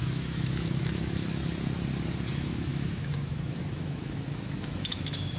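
Steady low drone of a running engine, like a motor vehicle idling or running nearby. About four and a half seconds in, a run of short clicks and a thin high tone join it.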